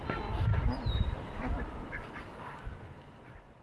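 A flock of ducks quacking faintly in short, scattered calls, the sound fading away toward the end.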